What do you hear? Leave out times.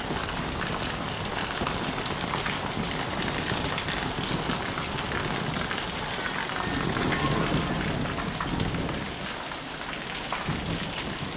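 Heavy rain falling steadily, with low rumbles swelling up a few times.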